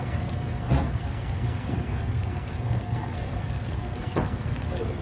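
Hiroshima-style okonomiyaki sizzling on a hot steel teppan griddle while a metal spatula cuts and scrapes through it, knocking sharply on the plate about a second in and more lightly near the end.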